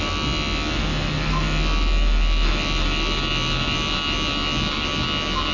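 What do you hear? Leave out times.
Electric hair clippers running with a steady buzz as they cut short hair at the back of the head.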